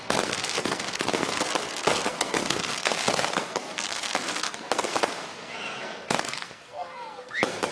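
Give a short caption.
Consumer fireworks going off.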